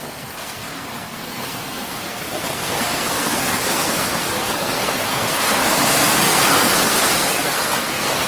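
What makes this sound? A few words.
sea waves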